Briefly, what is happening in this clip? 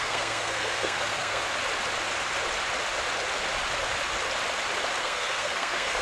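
Small rocky stream splashing steadily down a short cascade into a pool.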